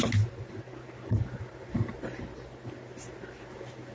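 Handling noise as a person moves right against the recording device: a few sharp clicks and knocks at the start and one more about one and a half seconds in, then only faint ticks over a low steady hum.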